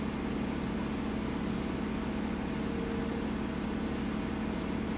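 A steady low hum of running machinery with a faint steady tone in it.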